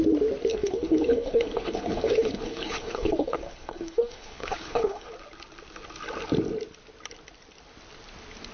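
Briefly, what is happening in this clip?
Muffled underwater noise heard through a submerged camera: uneven gurgling and sloshing of water in swells.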